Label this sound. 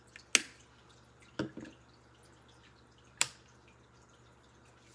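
hand sanitizer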